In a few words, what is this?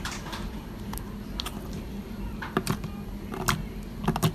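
slime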